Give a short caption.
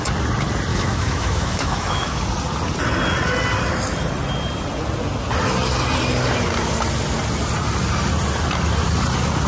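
Roadside street noise.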